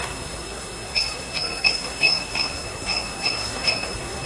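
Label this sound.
animal call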